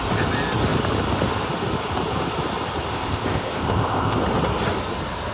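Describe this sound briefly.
Jeep driving on a rain-soaked road, heard from inside the cabin: a steady rumble of engine and tyres on wet pavement.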